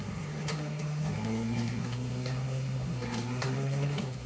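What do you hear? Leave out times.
Off-road vehicle's engine running under load with a whining, geared mechanical tone.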